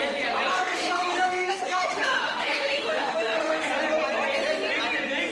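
Several people talking at once on a stage: overlapping chatter of voices in a large hall.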